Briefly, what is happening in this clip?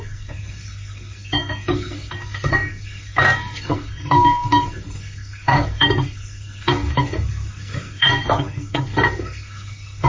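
Steel hydraulic roller camshaft being slid and turned by hand into a Holden 308 V8 block, its lobes and journals knocking and clinking against the block and cam bearings at irregular intervals with a short metallic ring.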